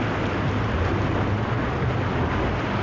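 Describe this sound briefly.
VanDutch motor yacht's engines running at speed, a steady low drone under the rush of spray and wind on the microphone, with the hull slapping through waves a few times.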